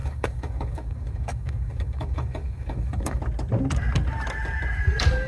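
Clicks and taps of a sliding glass patio door's latch and handle as it is unlatched and opened. About three and a half seconds in comes a drawn-out squealing tone lasting nearly two seconds, with one sharp click in it.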